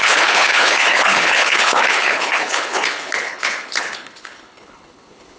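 Audience applauding, the claps thinning out and dying away about four and a half seconds in.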